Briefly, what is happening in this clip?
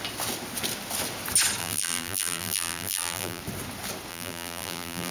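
Horse walking on arena sand with its hoofbeats heard.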